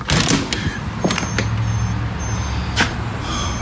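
Clicks and knocks of a storm door being handled and opened, several in quick succession in the first second and a half and one more about three seconds in, over a low steady hum.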